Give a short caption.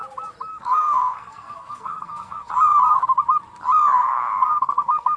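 Zebra doves (perkutut) calling: rapid rattling trills and rolling coos (the 'kerot' and 'bekur' calls), phrase after phrase.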